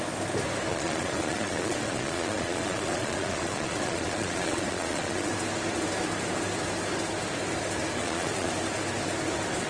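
Spiced coconut-milk sauce simmering and bubbling in the pan, a steady crackling hiss.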